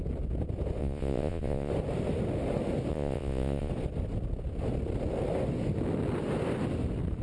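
Rushing wind buffeting the microphone of a paraglider pilot's camera through wingover swings: a loud, dense low rush that swells and eases.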